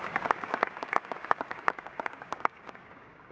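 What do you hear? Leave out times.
Audience applauding.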